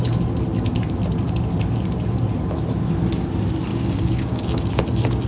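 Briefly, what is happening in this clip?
Otters crunching dry food pellets: irregular crisp crunches and clicks of chewing, over a steady low hum.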